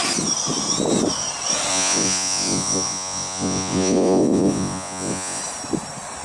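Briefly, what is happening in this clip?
Small electric radio-controlled model car driving across a grass field.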